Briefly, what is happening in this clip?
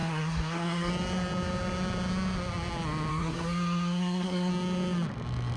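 Warehouse Hobbies Enforcer RC speedboat's engine, heard from on board, running fast with a steady high note that wavers a little.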